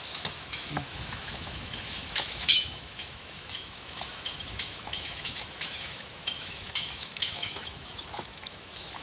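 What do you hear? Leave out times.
Hands rubbing seasoning into whole raw fish in a stainless steel bowl: wet rubbing and handling of the fish, with irregular clicks and knocks against the metal bowl.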